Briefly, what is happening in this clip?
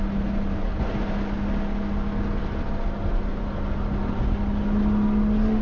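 2017 BMW M240i's 3.0-litre turbocharged straight-six pulling under acceleration.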